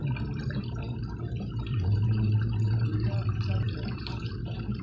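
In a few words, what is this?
water splashing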